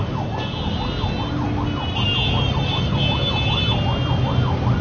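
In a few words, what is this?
siren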